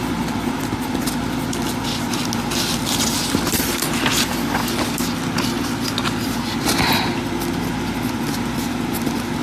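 Pen scratching and tapping on paper as handwriting goes on, in short irregular strokes that come thickest in the middle, over a steady low hum.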